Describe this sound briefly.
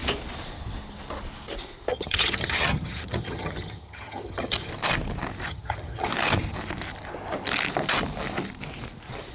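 Truxedo TruXport soft roll-up tonneau cover being latched and seated on its side rails.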